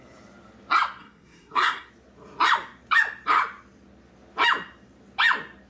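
Small dogs barking in a playful squabble: eight short, sharp barks at roughly one a second, two of them coming close together a little past the middle.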